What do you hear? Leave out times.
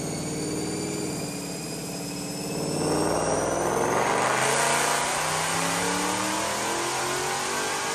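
Supercharged 5.0 L V8 of a 2020 Mustang GT with a Roush TVS 2650 supercharger and long-tube headers, making a wide-open-throttle dyno pull. Engine pitch climbs as the revs rise through the run, with a high supercharger whine.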